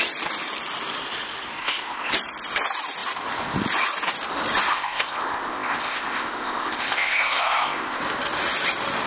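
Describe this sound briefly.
Electric RC monster truck with a brushless motor driving around, a high-pitched whine of the motor and gears surging and easing with the throttle, along with tyre noise on asphalt and grass.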